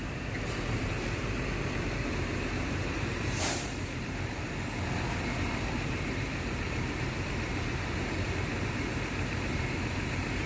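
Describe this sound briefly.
Intercity coach's diesel engine running steadily as the bus drives slowly up and turns in close.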